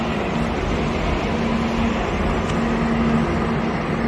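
Subway train passing through the station without stopping: a steady rumble of wheels and running gear, with a low humming tone that comes and goes.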